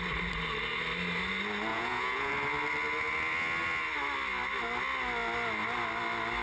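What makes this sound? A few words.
car engine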